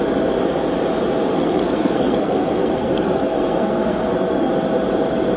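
Boeing 767's twin jet engines running at low taxi power as the airliner rolls onto the runway, heard as a steady noise with a faint steady hum.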